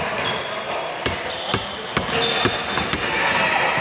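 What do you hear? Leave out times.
Basketball bouncing on a hardwood gym floor, irregular thuds about a dozen times as players dribble and move the ball.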